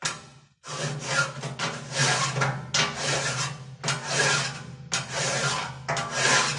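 Hand file rasping on a welded steel corner of a chiminea body, about six long strokes roughly one a second, starting about half a second in. The file is cutting the inside corner square after the weld has been ground off.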